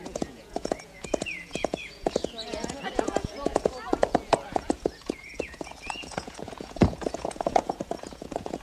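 Horse's hooves clip-clopping as a horse is walked in, a long run of irregular hoof strikes with one heavier thud about six and a half seconds in.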